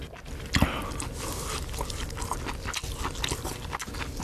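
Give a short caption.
Close-miked eating sounds.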